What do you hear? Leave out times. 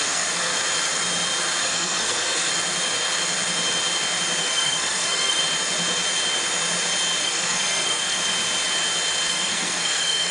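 A slow-speed mixer drill driving a hole saw into a wooden door to bore the lockset hole. The motor runs with a steady, loud whine and fixed high tones throughout, without letting up.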